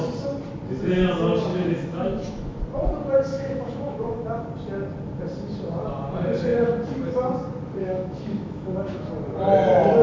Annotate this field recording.
The ambiance of deep night, silent city noise, some (drunk?) french men approaching under the building passage and proceeding further in the distance. Nice morphing of ambiance from the distance, under the passage, echoes in the square. Recorded with Zoom H4